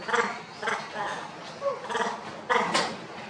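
Young macaques giving a rapid string of short, high calls, several a second, a few ending with a falling pitch.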